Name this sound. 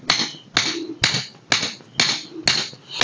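knife chopping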